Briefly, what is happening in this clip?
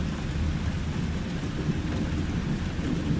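Long rolling thunder over steady rain.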